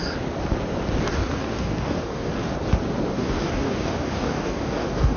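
Wind buffeting the microphone over the steady wash of surf on a rocky shore, with a few low thumps from gusts.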